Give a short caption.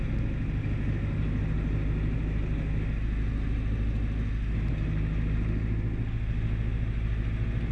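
Deutz DX 4.70 tractor's air-cooled diesel engine running steadily under load, heard from inside the cab, while it pulls a PTO-driven Mengele manure spreader at work.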